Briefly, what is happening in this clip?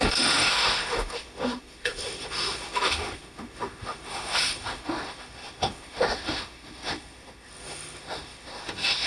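Scattered knocks, clicks and rustling scrapes of someone moving things about in a kitchen.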